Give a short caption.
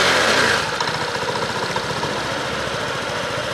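Honda SH150 scooter's single-cylinder four-stroke engine and exhaust as it rides around.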